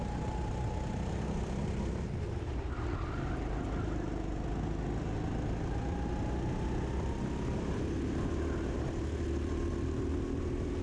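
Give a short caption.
Go-kart engine at racing speed, heard from on board, its pitch rising and falling again and again as the kart accelerates out of corners and slows into them.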